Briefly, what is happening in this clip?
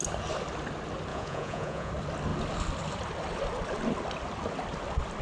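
A creek running steadily, with the scrapes and rustles of fly line being stripped in by hand and a fly rod and reel being handled.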